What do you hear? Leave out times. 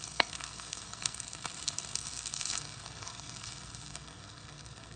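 Soy-glazed eggplant slices sizzling in a hot cast-iron skillet, with a few clinks of metal tongs as they are turned.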